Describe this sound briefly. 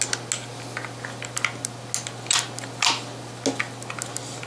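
Irregular sharp metal clicks and taps of a Model 1873 French revolver's cylinder and axis pin being fitted back into the frame by hand.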